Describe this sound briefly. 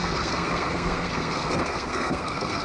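A homemade electric dirt bike being ridden along a leaf-covered dirt trail: a loud, steady rushing of wind on the helmet camera's microphone mixed with tyre noise, with no engine note.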